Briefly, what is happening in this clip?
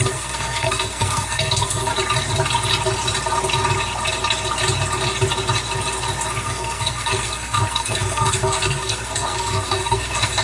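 Steady trickling and bubbling of water in a home aquarium, with many small crackles and a steady hum underneath.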